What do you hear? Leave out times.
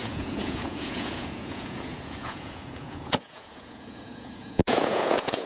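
Lesli Thunder Kong Smoke bomb tube firing.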